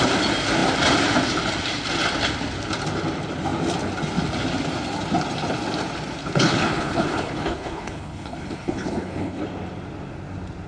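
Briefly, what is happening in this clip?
Building demolition: heavy machinery rumbling and crunching as it breaks up the structure.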